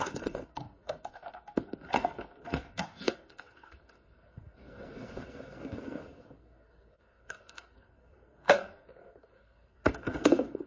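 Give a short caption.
Small plastic toy wheelie bins handled with a grabber arm: a string of sharp plastic clacks and knocks as the bins are gripped, lifted, tipped and set down.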